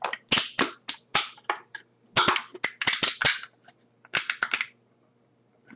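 Aluminium soda can being crushed in the hands, making a quick run of sharp crinkling cracks and pops that stop about a second before the end.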